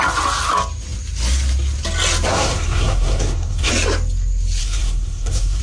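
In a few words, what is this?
pot scraping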